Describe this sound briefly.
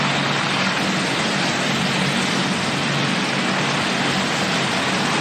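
AH-64D Apache attack helicopters running, with a steady, continuous rotor and engine noise from their twin turboshaft engines and main rotors.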